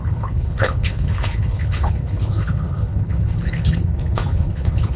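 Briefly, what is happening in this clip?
Water splashing and dripping in a stainless-steel basin as a baby monkey is washed by hand: scattered short splashes and drips over a low steady rumble.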